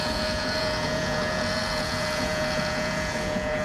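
Handheld petrol engine cutter running at steady high revs, a constant engine tone held without change.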